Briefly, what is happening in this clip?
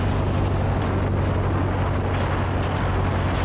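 Piper Arrow's piston engine and propeller running at low power as the plane rolls along the runway, a steady drone with a deep hum. Faint irregular ticks sound over it.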